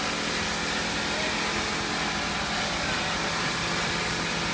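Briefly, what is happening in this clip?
Double-cavity PVC pipe production line running: a steady machine drone with a constant low hum from its motors.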